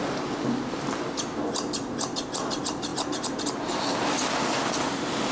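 Grooming scissors snipping the ends of a Havanese's ear hair: a quick run of short, crisp snips, about five a second, starting about a second in, then one more snip a little later.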